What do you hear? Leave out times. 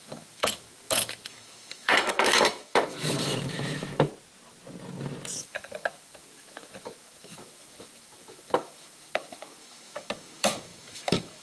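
Hands fitting a plastic bayonet quick-release payload mount onto a multicopter frame: irregular clicks, clacks and rubbing of plastic and metal parts.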